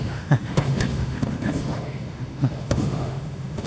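A few dull thuds of gymnasts landing on padded crash mats and the gym floor. The loudest comes about half a second in, and two more come close together near the end.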